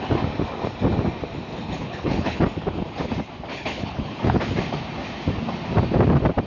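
Passenger train running, heard from inside a coach through an open barred window: a steady rumble with irregular clattering knocks from the wheels on the rails.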